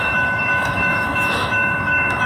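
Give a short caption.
Railroad crossing bell ringing in a steady rhythm.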